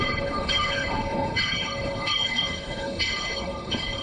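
Steam locomotive's bell ringing steadily, about six strokes, a little under one a second, each ring cut off by the next, over the low rumble of the train.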